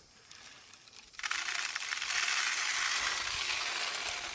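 Shelled corn pouring from a plastic container down into a PVC-pipe deer feeder. The kernels make a steady, dense rattling hiss that starts suddenly about one and a half seconds in.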